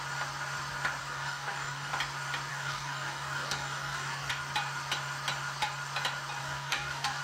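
Stand mixer's meat-grinder attachment running with a steady motor hum, with frequent sharp clicks and knocks, a few a second, as mince is pushed down the feed tube with the stomper. The mince is going through the grinder a second time to give it a firmer bind.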